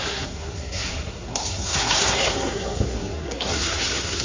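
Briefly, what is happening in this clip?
Water poured from a steel bowl onto the soil of potted plants, in a few separate pours with short pauses between.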